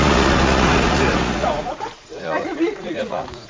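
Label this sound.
tractor engine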